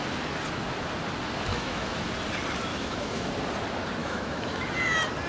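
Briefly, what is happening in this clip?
Cats meowing.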